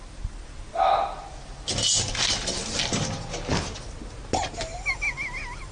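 A short pitched cry, then a loud clatter and rattling from cats scrambling on a metal balcony railing, followed by two sharp knocks and a faint wavering whistle.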